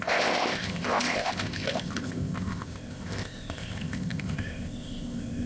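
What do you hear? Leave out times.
A hooked smallmouth bass splashing and thrashing at the surface beside a kayak as it is reeled in and landed, in several loud sudden bursts of splashing. Faint short chirps run underneath.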